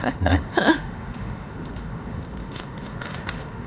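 A short voice sound in the first second, then faint, scattered light clicks of food being handled and worked with utensils at a kitchen counter.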